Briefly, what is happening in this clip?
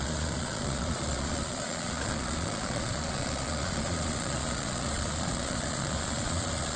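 International Harvester Axial-Flow combines harvesting soybeans: diesel engine and threshing machinery running steadily under load, a deep even hum.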